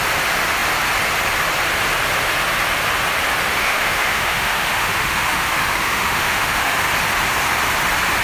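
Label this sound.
noise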